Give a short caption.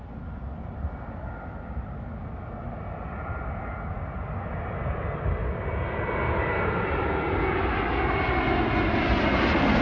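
Airbus A321neo jet engines on final approach, growing steadily louder as the airliner passes low overhead. A high fan whine rides over the rushing engine noise.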